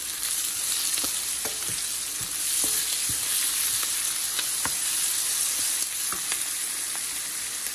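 Sliced onions and cumin seeds frying in oil in a nonstick pan: a steady sizzle, with irregular taps and scrapes as a wooden spoon stirs them against the pan.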